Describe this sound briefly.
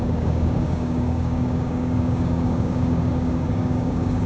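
Motorcycle riding along a wet road: a steady engine drone under wind and road noise.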